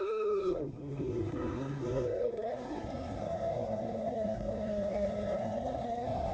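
Brushless motors and props of a 5-inch FPV freestyle quadcopter (T-Motor F40 III 2400KV motors) whining with the throttle. The pitch climbs at once and falls sharply about half a second in as the throttle is cut, wobbles briefly, holds steady for a few seconds, then climbs again near the end.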